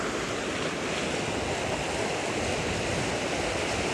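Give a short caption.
Muddy floodwater rushing and churning down a seasonal hill-torrent stream bed in spate: a steady, loud, unbroken rush of water.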